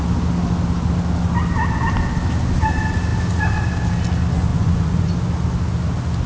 Piertanie, Suwałki, Polen - Piertanie, Suwałki - cows mooing, dog barking, rain setting in
Piertanie, Suwałki - cows mooing, dog barking, rain setting in. One car passing by. [I used Olympus LS-11 for recording]